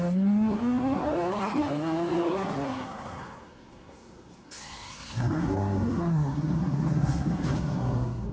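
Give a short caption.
A Ferrari 458 Italia's V8 revving.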